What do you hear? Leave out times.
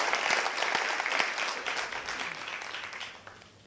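Audience applauding.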